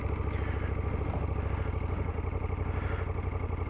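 KTM adventure motorcycle engine idling steadily with an even, rapid pulse, freshly started.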